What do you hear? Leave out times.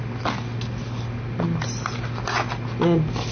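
Cardboard rubbing and scraping as a small cardboard box is pressed down into a tight gap inside a larger box, with a few light knocks and rustles.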